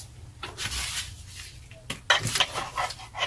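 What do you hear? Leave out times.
Hands rubbing and handling a paper cut-out on a craft table.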